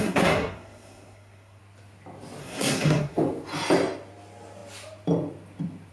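Handling noises on a workbench: two sharp knocks at the start, a run of scraping and knocking about two to four seconds in, then a clunk late on as a red aluminium router insert plate is set into its recess in the benchtop.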